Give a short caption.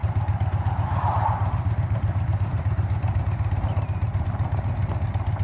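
Harley-Davidson V-twin motorcycle engine running steadily at cruising speed, a low continuous drone.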